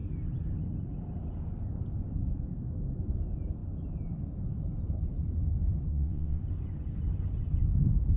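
Outdoor riverside ambience: a steady low rumble with a few faint, short descending bird chirps.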